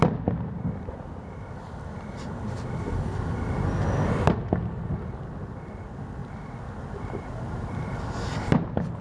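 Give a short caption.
Aerial firework shells bursting overhead.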